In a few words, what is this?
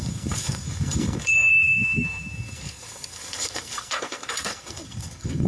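handling noise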